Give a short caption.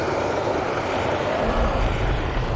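A Tyrannosaurus rex's sound-designed call: a loud, rumbling growl with a fast low throb.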